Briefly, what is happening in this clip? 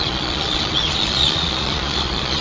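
Steady low outdoor rumble of the city below, with birds chirping over it throughout.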